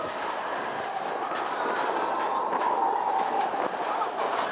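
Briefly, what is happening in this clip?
Matterhorn Bobsleds roller-coaster car running along its steel track, heard from the seat: a steady rolling rumble with a faint high whine that sags slightly in pitch, and scattered light clacks.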